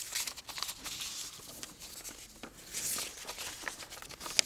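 Sheets of paper rustling and being shuffled on a lectern close to the microphone, with a few light clicks and taps among the rustle.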